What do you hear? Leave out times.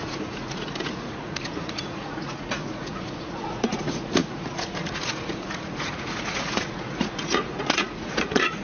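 Irregular sharp taps and clicks of a large kitchen knife cutting through fruit and knocking against stainless-steel trays, with metal utensils clinking over a steady low background hum.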